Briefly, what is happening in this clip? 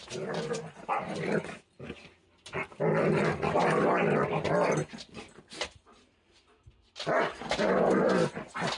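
Two dogs growling at each other, with a few barks.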